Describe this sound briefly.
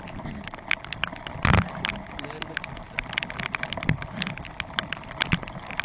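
Irregular clicks and knocks with water sloshing around a kayak.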